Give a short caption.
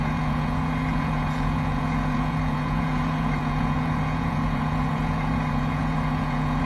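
Prima IPS-C500 continuous inkjet printer humming steadily as it works through its shutdown sequence, several constant tones layered over a low drone.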